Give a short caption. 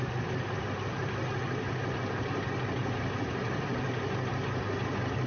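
Motor-driven paddle mixer running steadily as it churns thick henna paste in a drum, a constant machine hum.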